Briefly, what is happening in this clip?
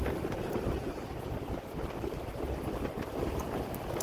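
Wind buffeting the microphone: a steady rumbling noise with scattered crackles.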